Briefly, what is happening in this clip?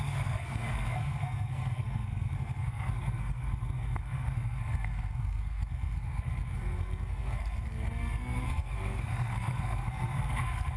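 Car engine at speed on a race track, heard from a low-mounted onboard camera: its pitch repeatedly climbs under acceleration, breaks off at gear changes and drops for corners, over a heavy low rumble of wind and road noise.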